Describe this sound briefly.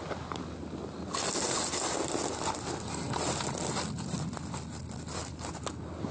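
Irregular rustling and crinkling handling noise close to the microphone, with scattered clicks and ticks.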